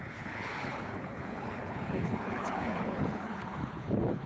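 Wind buffeting the microphone in uneven gusts, with a stronger gust about three and a half seconds in.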